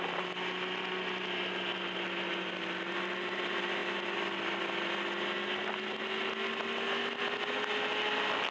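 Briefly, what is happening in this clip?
Ski-Doo Safari snowmobile's two-stroke engine running under way.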